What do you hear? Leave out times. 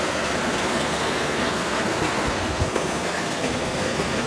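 Tractor-driven two-row potato harvester running: steady rattling clatter of its steel rod conveyors and potatoes tumbling over them.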